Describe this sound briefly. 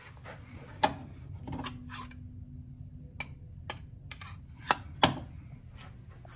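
Rubbing and scuffing handling noises with a series of sharp knocks and clicks.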